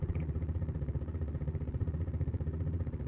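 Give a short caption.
Steady low mechanical hum that holds at one level throughout.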